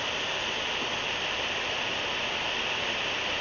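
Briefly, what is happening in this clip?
Steady, even hiss with no distinct sounds standing out.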